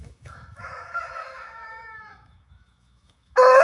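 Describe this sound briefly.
Aseel roosters crowing several times, with quieter, shorter calls between the crows.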